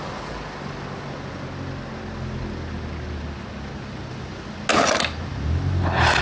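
A low steady hum, broken about five seconds in by a quick cluster of sharp clicks, then a short rising swell that ends in another sharp click.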